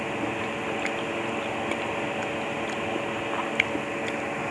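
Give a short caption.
Eating lomi noodle soup with a spoon: scattered soft slurps and small clicks of the spoon.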